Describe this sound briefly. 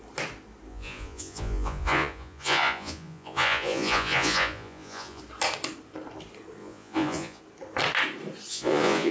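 Small magnetic metal balls clicking and rattling against each other in irregular bursts as a block of them is pulled apart and squeezed by hand.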